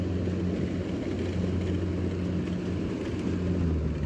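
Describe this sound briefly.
Kubota DC-68G combine harvester's diesel engine running steadily as the machine churns through canal water.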